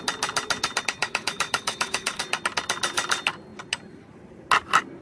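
Rubber mallet tapping quickly and evenly on the crankshaft end of an old four-stroke water-pump engine to knock the rusty flywheel loose, about ten sharp taps a second. The tapping stops a little before three and a half seconds in, and two louder knocks follow about a second later.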